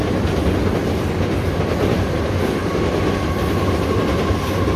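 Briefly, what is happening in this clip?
Double-stacked container freight train crossing a high steel trestle bridge overhead, a loud steady rumble of the wagons running over the steel spans.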